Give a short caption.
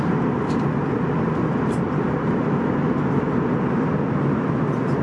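Steady cabin noise inside an Airbus A321.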